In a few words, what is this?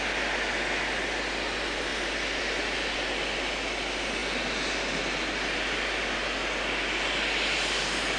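steam locomotive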